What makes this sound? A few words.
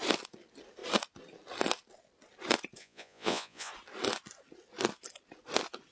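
ice chewing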